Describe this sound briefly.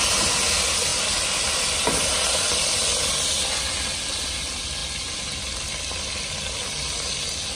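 Lamb shanks sizzling as they sear in hot oil in a pot.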